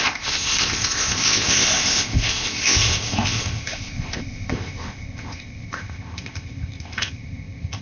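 Plastic candy bags crinkling and rustling as candy is handled into an Easter basket, with a thump a little over two and a half seconds in. After that, only soft scattered clicks and taps.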